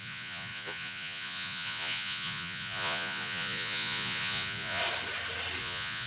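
Steady low background rumble with faint rustling of hands on rubber, and one small sharp click about a second in.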